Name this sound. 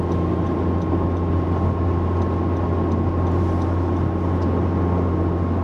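car exhaust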